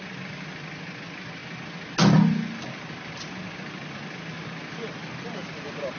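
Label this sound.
car being hit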